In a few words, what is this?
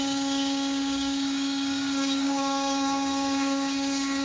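CNC router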